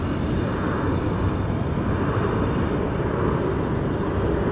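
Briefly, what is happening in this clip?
Distant highway traffic: a steady low rumble of tyres and engines.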